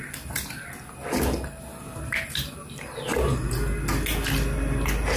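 A hand squishing and scooping water-soaked rice (panta bhat) in a steel bowl: a few separate wet squelches and splashes, the loudest near the end.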